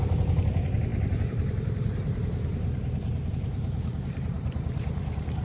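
The diesel engine of a passing "shallow"-engine country boat, a single-cylinder irrigation-pump diesel, chugging steadily with a fast, low pulse. It slowly grows quieter as the boat moves off.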